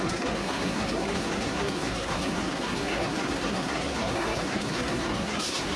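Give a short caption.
Sawmill machinery running steadily.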